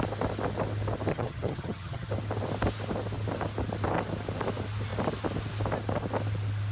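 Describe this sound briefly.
Boat's engine running with a steady low drone, while wind buffets the microphone in rough irregular gusts and water sloshes against the hull.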